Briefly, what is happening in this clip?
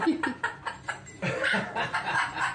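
Amazon parrot making a rapid run of chuckling, laugh-like calls, mimicking human laughter.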